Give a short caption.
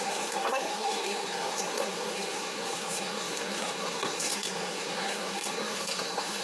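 Steady machine hum with several held tones.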